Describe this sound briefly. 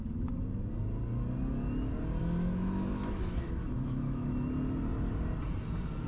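Lancia Delta Integrale Evo 2's turbocharged four-cylinder engine pulling under acceleration, heard from inside the cabin, its note climbing in pitch.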